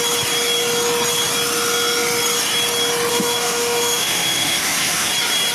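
Black+Decker BDH2000PL 20-volt cordless Pivot handheld vacuum running steadily, vacuuming a car's interior: an even rush of air with a steady motor hum that fades out about three and a half seconds in.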